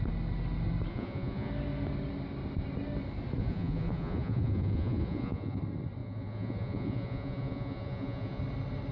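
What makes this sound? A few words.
bucket truck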